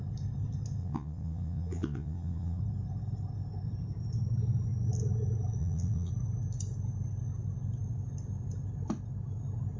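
Steady low rumble of background machinery. A few faint clicks come from a thumb-pump oil can as lube oil is squirted into a fuel valve, and from small metal parts being handled.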